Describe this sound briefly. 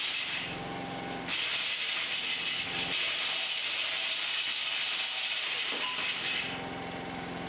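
The giant robot's motor-driven mechanism under test, swinging a long steel pipe arm. It starts as a steady hum.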